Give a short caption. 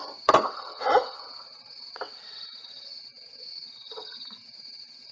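Steady high trilling chorus of night insects, with scattered scuffing sounds and a few sharp knocks.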